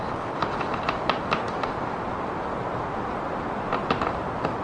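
Socket wrench working a bolt: light metallic clicks, a run of about seven in the first two seconds and a few more near the end.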